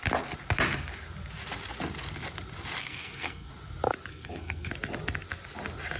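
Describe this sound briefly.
Paper crinkling and rustling as hands work through shredded-paper box filler and handle paper craft pieces.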